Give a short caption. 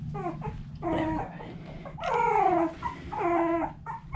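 Two-week-old boxer puppies whimpering and squealing over and over in short, high, wavering cries.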